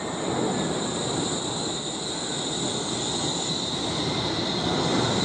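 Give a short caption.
Wuppertal Schwebebahn suspended monorail car of the new Generation 15 type running past on a curve of its overhead steel track.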